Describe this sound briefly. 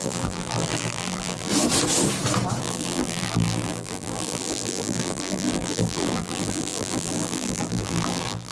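Foil-backed neoprene insulation sheet being handled, rubbed and pressed by hand onto the metal body panels, an irregular scratchy rubbing and crinkling.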